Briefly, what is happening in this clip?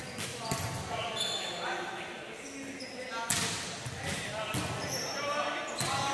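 Volleyballs being struck and bouncing again and again on a sports-hall court, echoing in the large hall, with players' voices calling and chattering throughout.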